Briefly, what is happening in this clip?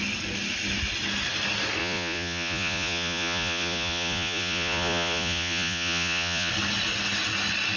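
Battery-powered Fisher-Price TrackMaster Skarloey toy engine running along plastic track, a steady whirring of its small motor and gears.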